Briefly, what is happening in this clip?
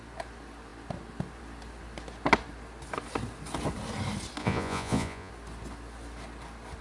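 Objects being handled.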